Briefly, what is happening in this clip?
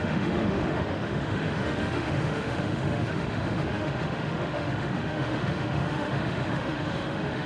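Freight train's open-top coal hopper cars rolling past at close range: a steady, loud rumble of steel wheels on the rails with clickety-clack over the rail joints.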